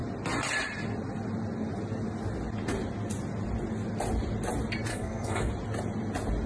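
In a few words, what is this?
knife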